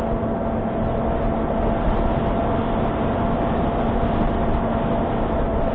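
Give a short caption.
Electric motor and pusher propeller of an S800 flying-wing model plane, picked up by a camera on the airframe.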